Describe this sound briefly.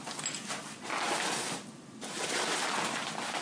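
Aircraft life vest being handled and shaken out, its fabric rustling and crinkling irregularly.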